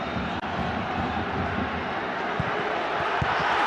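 Stadium crowd ambience: a steady, low murmur of the crowd in the stands, with a few soft low thuds in the last second and a half.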